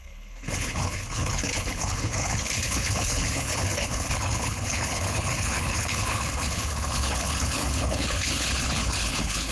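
Tata Nexon driven hard over a rough, stony road: tyres crunching over gravel and loose stones, with the engine running under load. The noise starts suddenly just under a second in and stays loud and steady, with many short clicks of stones.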